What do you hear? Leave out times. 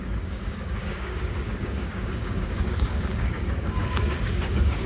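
Distant steam train approaching, a low rumble that grows slowly louder.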